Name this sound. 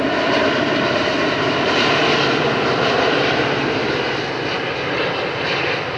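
jet airliner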